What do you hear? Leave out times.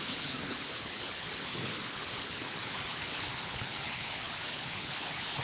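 Steady outdoor hiss with a small bird chirping in short runs of high notes, and a few soft knocks and rubs of bread dough being kneaded by hand in a plastic cooler.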